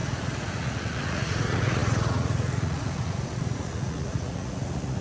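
An engine drones steadily, swelling a little about two seconds in and then easing.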